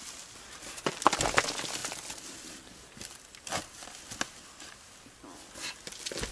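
A shovel working leaf-covered earth: a short burst of scraping and crunching about a second in, then a few single crunches and rustles as boots step through dry leaves.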